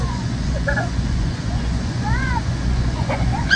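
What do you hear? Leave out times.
Children's high-pitched shouts and squeals in play, short and scattered.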